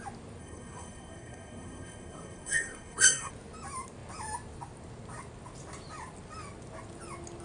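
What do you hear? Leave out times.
A young puppy whimpering while being hand-fed milk from a syringe: about nine short, high-pitched cries, mostly in pairs and small clusters.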